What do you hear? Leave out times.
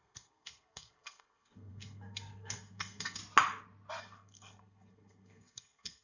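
Stone pestle pounding in a granite mortar: a run of sharp, uneven knocks of stone on stone as raw garlic, shallot, ginger and lemongrass are crushed, with a couple of short pauses between bouts.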